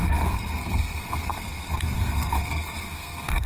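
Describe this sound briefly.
Whitewater rapids rushing and splashing against a canoe hull, heard from a camera mounted low on the canoe, with a heavy low rumble of water buffeting the microphone.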